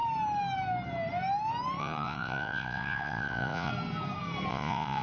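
Emergency vehicle siren wailing, its pitch sliding slowly down, back up and down again over a few seconds, over a low rumble of passing vehicle engines.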